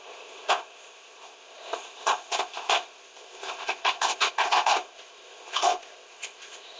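Small plastic bowl scraping and knocking on a hard floor as a cat pushes it along with its head: a string of short, irregular scrapes and taps, busiest in the middle.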